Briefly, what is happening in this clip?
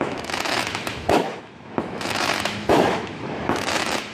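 Aerial fireworks going off.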